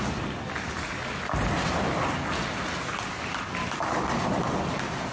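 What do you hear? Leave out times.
A bowling ball thuds onto the lane.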